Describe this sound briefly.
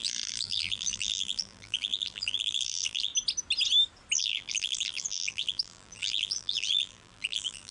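European goldfinch singing.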